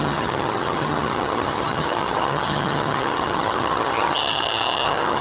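Outdoor background noise, with faint, thin, high calls of small birds: a few short notes about two seconds in, a quick run of notes a second later, and a brief steady high note a little after four seconds.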